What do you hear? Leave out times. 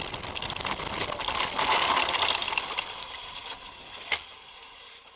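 Mountain bike rolling fast over a dirt and gravel trail.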